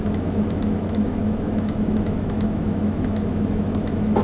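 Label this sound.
computer mouse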